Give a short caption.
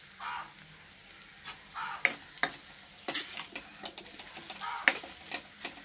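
Steel ladle scraping and clinking against a dark iron kadai in irregular strokes while stirring chicken masala frying in oil, with a faint sizzle between strokes.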